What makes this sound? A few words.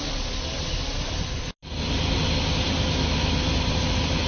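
fire truck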